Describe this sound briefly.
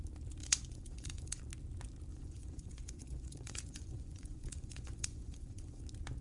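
Fire burning in a fireplace: a steady low rumble of flames under frequent small crackles and pops. A few sharper pops stand out.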